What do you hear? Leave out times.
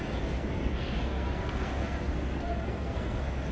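Steady wind rumble buffeting the microphone over the wash of the sea, with a few faint ticks.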